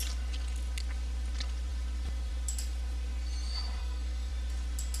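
Several faint computer-mouse clicks over a steady low electrical hum.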